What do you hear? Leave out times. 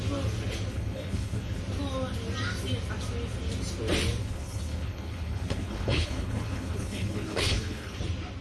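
Steady low rumble of a Volvo B5LH hybrid double-decker bus standing at a stop, heard from inside on the top deck.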